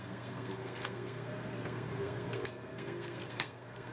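Hands handling a filter adapter and masking tape on a light table: soft rustling and a few light clicks over a steady low hum.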